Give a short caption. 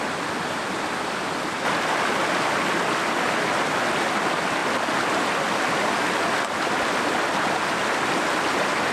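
Shallow rocky stream running over small cascades, a steady rush of water with no other sound.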